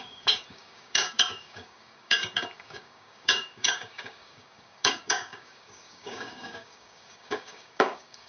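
Steel spanner clinking on the bolt of a spring compressor as it is wound back to release the drive spring of a Lucas inertia starter motor. The sharp metallic clinks come often two close together, about once a second, with a gap of over a second near the end.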